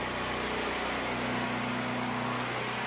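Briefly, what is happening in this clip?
Engine idling steadily with a low, even hum that shifts slightly in pitch a few times.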